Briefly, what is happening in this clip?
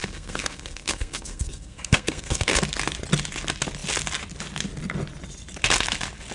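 Blocks of gym chalk being crushed and crumbled in the hands: dense gritty crunching with sharp snaps as pieces break off.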